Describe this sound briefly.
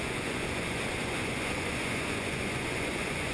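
Helicopter in flight: a loud, steady rush of rotor, engine and wind noise that keeps up without a break.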